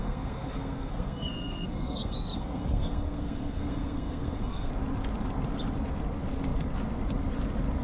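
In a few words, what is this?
outdoor ambience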